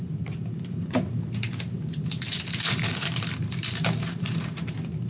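Foil trading-card pack being torn open and crinkled, loudest from about two and a half to three and a half seconds in, amid soft clicks of cards being handled.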